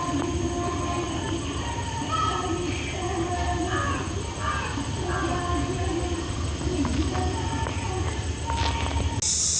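Steady high-pitched buzzing of insects such as crickets, with faint scattered bird calls. Near the end a much louder high hiss cuts in suddenly.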